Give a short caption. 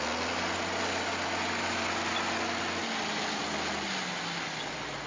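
A 1973 John Deere 4630's six-cylinder turbocharged diesel engine running as the tractor is driven.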